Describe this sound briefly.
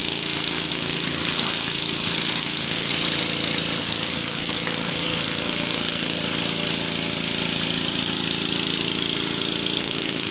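Small engine-driven water pump running steadily at a constant speed, forcing water down the drill pipe to wash-bore a well.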